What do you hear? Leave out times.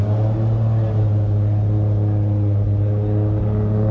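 Red fourth-generation Toyota Supra's engine and exhaust running at low speed as the car creeps past.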